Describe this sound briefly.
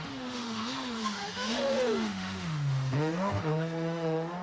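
Small hatchback rally cars' engines revving hard through a hairpin, one car after another, the pitch dropping on braking and downshifts and climbing again as each accelerates away.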